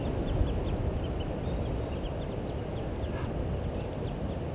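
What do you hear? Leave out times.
Short, sharp animal calls, first a few single ones.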